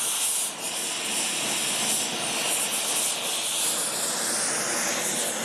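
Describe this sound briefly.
Oxy-fuel torch flame hissing steadily as it preheats a cracked cast iron exhaust manifold before welding.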